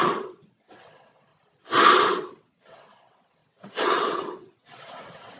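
A man blowing up a large latex weather balloon by mouth: three heavy, strained breaths about two seconds apart, with quieter breaths between them.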